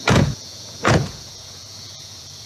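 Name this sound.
car door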